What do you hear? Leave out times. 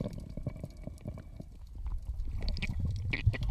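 Muffled underwater sound of water moving and gurgling around a diver struggling with an octopus, heard through a camera underwater. It swells and fades irregularly several times.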